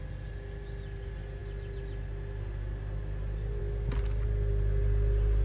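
2006 Acura TSX's 2.4-litre four-cylinder engine running at idle as the car backs slowly out in reverse, its low rumble growing steadily louder as it comes closer. A single sharp click sounds a little before four seconds in, and a few faint chirps are heard early on.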